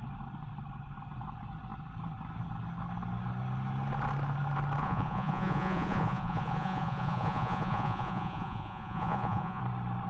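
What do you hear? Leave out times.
Motorcycle engine heard from an onboard camera on a mountain descent, its pitch climbing and dropping back several times as the rider opens and closes the throttle through the bends. A rush of wind on the microphone swells and fades with speed.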